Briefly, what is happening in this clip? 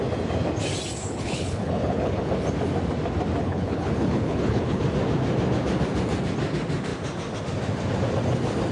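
Autorack freight cars rolling past close by: continuous noise of steel wheels running on the rails.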